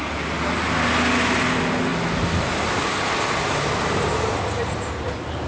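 Street traffic: a vehicle passing, loudest about one and a half seconds in, over a steady background of road noise.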